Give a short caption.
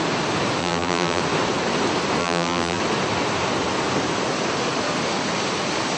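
Mountain stream rushing over rocks and a small cascade, a steady, unbroken rush of water.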